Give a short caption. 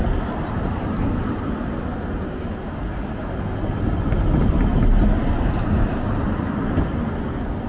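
City street ambience.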